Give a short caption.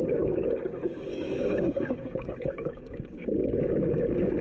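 Scuba diver breathing through a demand regulator underwater.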